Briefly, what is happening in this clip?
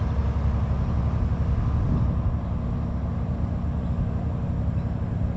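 Steady low engine drone with a constant hum.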